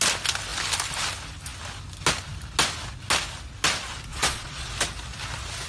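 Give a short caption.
Machete chopping into palm fronds.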